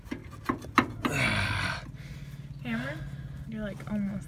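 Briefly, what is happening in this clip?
A man panting and breathing hard with effort while he wrestles a seized rubber radius arm bushing off by hand. Scattered clicks and knocks of metal and rubber run through it, with a couple of sharper knocks.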